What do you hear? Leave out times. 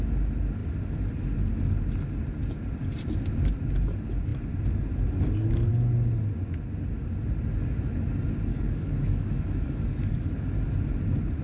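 Road and engine noise inside a moving car's cabin: a steady low rumble.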